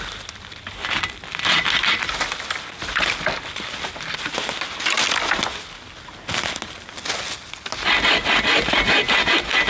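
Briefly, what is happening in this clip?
Bow saw cutting wood in several bursts of quick back-and-forth strokes, with short pauses between.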